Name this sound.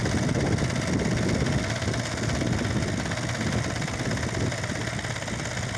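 boat engine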